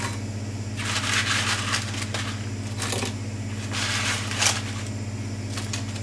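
Kitchen tongs setting crisp, sugar-coated churros into a ceramic bowl. There is a short clink of the tongs against the bowl just after the start, then several soft scraping, crinkling rustles as the churros rub together, over a steady low hum.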